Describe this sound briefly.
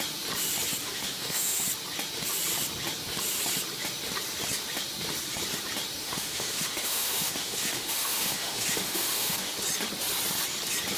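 Automated printing machine running in a robot cell, with steady pneumatic hissing and rapid, continuous clicking and clatter.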